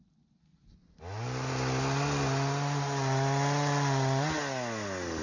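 Chainsaw coming in about a second in, its revs climbing quickly, then running steadily at high speed. Near the end the throttle is let off and the pitch falls away.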